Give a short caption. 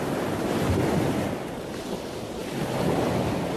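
Ocean waves washing in with wind.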